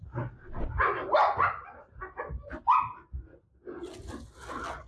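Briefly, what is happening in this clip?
Pit bull barking in quick runs of short barks.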